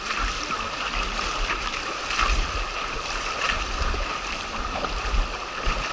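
Shallow mountain river rushing over a gravel riffle close by: a steady, dense rush of water with scattered small splashes and low rumbles that come and go.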